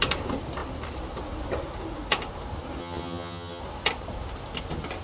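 Racing pigeons cooing faintly, with three sharp short taps or clicks spaced a second or two apart.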